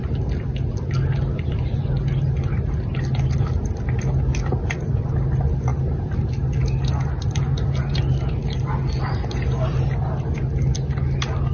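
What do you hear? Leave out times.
A feral cat chewing and smacking on soft food, heard as many faint, irregular wet clicks, over a steady low hum.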